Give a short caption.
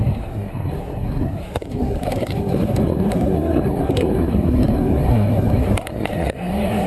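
Loud wind buffeting the microphone of a camera on a moving rider, with road noise.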